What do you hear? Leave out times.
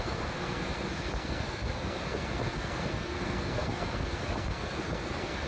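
EH500 electric locomotive's cooling blowers starting up.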